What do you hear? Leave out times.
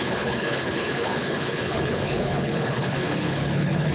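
Inside a Volgabus 5270G2 city bus running on liquefied natural gas.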